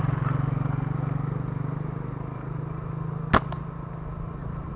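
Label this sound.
motorcycle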